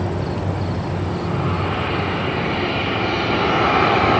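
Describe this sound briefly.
Southwest Boeing 737-700 on final approach passing low overhead.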